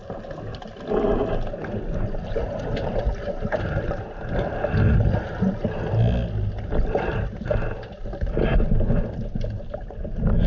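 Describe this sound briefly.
Muffled underwater sound picked up by a camera in a waterproof housing: water rushing and sloshing with many small knocks and clicks as the diver swims over the reef.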